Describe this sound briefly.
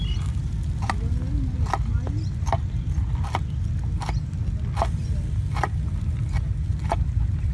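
Cleaver chopping green vegetables on a wooden cutting board.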